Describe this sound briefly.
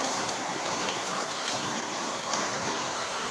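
Water falling onto a flooded concrete workshop floor: a steady hiss with many small drips and splashes pattering through it.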